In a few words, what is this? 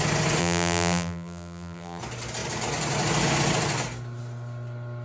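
sewing machine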